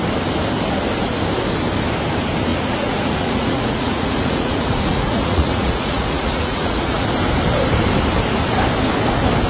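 Muddy flash-flood water rushing down a street as a torrent during heavy rain: a steady, even rush of water that grows slightly louder in the second half.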